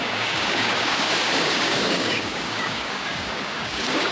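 Baltic Sea surf washing onto a sandy beach: a wave's noise swells to its loudest about one and a half seconds in, then eases off.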